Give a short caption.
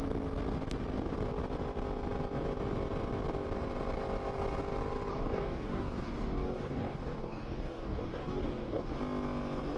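2023 Yamaha R1's crossplane inline-four engine on the move.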